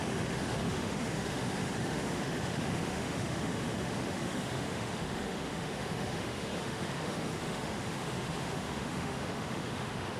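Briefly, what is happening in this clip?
Ocean surf breaking and washing over a rocky shore.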